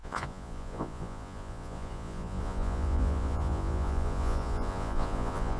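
Toyota 4Runner creeping along a leaf-covered dirt track in the woods, its engine and tyres a low rumble that grows gradually louder. A single sharp click sounds just after the start.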